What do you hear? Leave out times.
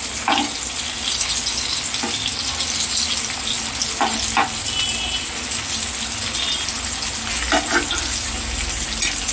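Masala-coated rohu fish pieces shallow-frying in oil in a nonstick pan, a steady sizzle. A metal spatula and spoon scrape and clink against the pan at intervals as the pieces are turned.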